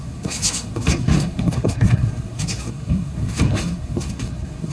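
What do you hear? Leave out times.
Sharpie marker writing on paper: the felt tip scratching in short, irregular strokes, faint.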